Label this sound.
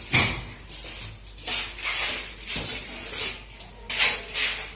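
clatter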